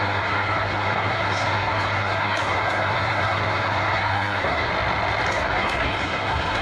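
Electric citrus juicer's motor running steadily, its reamer spinning as orange halves are pressed down onto it.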